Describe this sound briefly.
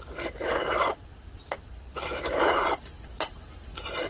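Steel knife blade honed on the unglazed bottom rim of a glass bottle.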